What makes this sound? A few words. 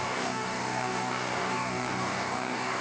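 leaf blower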